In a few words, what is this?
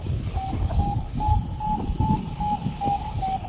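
variometer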